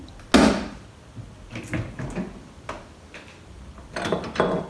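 Kitchen cabinet and household objects being handled. A loud sharp knock about half a second in rings briefly, followed by lighter knocks and clatter, busier near the end.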